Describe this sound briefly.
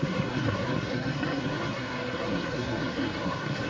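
ROPA sugar-beet cleaning loader running steadily as it loads beets from a clamp into a truck: a constant engine and conveyor drone with a steady whine over it, and a few small knocks.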